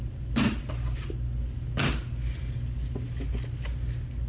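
Two sharp knocks about a second and a half apart as books are handled on a desk, over a steady low hum.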